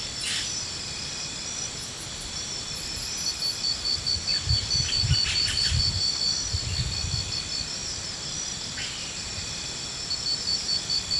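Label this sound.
insect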